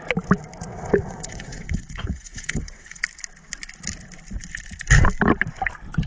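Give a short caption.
Water gurgling and sloshing, heard underwater through a diving camera, with a few sharp knocks.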